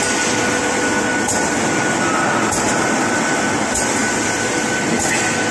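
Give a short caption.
Fiber laser tube cutting machine running.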